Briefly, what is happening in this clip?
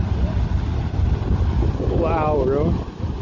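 Beehive Geyser erupting: a steady low rushing noise from its water column.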